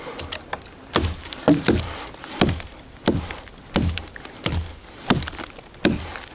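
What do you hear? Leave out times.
Terävä Skrama 240 carbon-steel machete chopping through branches and a sapling.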